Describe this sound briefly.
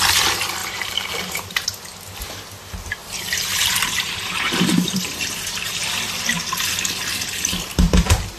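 Kitchen tap running into a stainless steel pot in a steel sink while a hand swishes and rinses shiitake mushrooms in the water.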